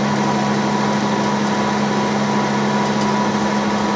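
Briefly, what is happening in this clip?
A small machine running steadily: a constant hum with a steady higher whine over a rushing noise.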